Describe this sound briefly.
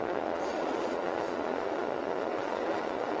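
New York City subway train (the No. 6 Lexington Avenue local) running through a tunnel, heard from inside the car: a loud, steady rumble of wheels on rail.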